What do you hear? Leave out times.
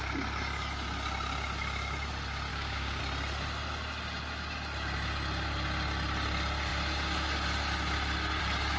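Eicher tractor's diesel engine running steadily with a low, even engine note.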